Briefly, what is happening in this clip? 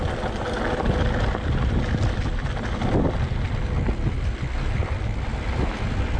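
Wind rushing and buffeting over the action-camera microphone, mixed with the rolling noise of a mountain bike on a wet dirt trail.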